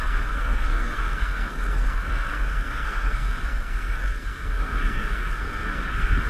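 Wind buffeting the microphone with a steady low rumble, over choppy lake water washing against a small boat's hull.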